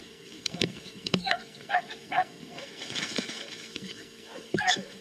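Border collie barking in short, repeated yelps, about one to two a second, with a steady hum underneath.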